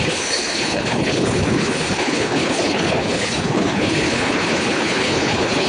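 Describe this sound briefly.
Freight cars of a New York, Susquehanna & Western train (tank cars and hoppers) rolling past at speed: a steady rumble of steel wheels on rail, clicking over the rail joints.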